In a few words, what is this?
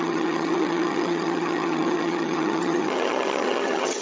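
frying food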